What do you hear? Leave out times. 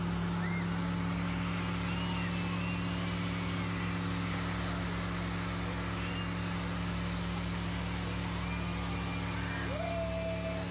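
GMC S-series compact pickup doing a burnout: the engine is held at high, steady revs while the rear tires spin on the pavement and smoke.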